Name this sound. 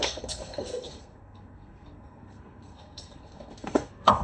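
knocks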